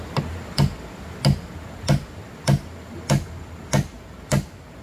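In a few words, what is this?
chopping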